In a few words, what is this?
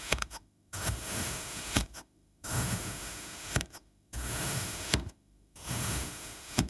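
kinetic sand cutting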